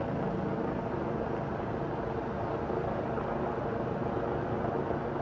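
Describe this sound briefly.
A train passing.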